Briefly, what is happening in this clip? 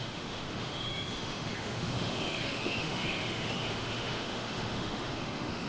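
Ocean surf washing onto the shore in a steady rush.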